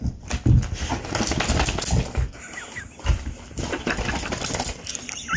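A dog romping with a toy on a rug: paws scrabbling, thumps as she pounces and flings the toy, and a couple of brief high squeaks.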